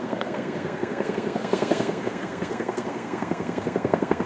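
Helicopter rotor chop, a fast, even pulsing that runs steadily.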